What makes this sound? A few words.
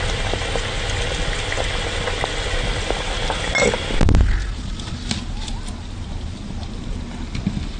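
wood fire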